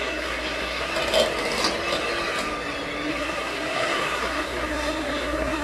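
Handheld electric mixer running with its beaters whipping mashed potatoes in a stainless steel pot: a steady motor whine that wavers slightly in pitch, with a couple of light clicks about one and one and a half seconds in.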